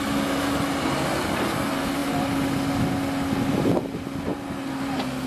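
Komatsu PC130F excavator's diesel engine running with a steady hum, and a short louder burst of noise about three and a half seconds in.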